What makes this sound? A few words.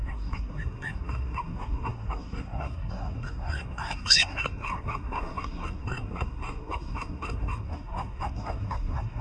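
puppy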